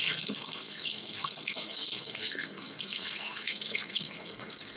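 Cold water running from a tap into a stainless steel sink as a gutted mackerel is rinsed under it, splashing unevenly off the fish and hands to wash out the blood and remaining guts.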